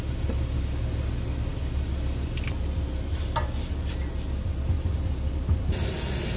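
Steady low mechanical hum with a couple of light metallic clinks, a utensil against a steel pot, about two and a half and three and a half seconds in. A hiss comes in near the end.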